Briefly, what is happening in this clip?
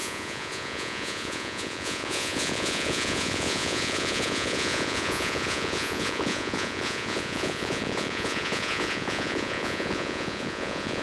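Freight cars of a mixed freight train rolling past close by, steel wheels clicking over the rail joints over a steady rumble.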